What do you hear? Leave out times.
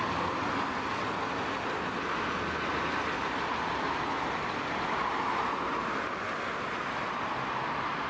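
Road traffic on a city street.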